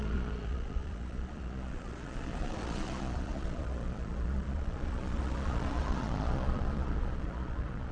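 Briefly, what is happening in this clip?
Road traffic.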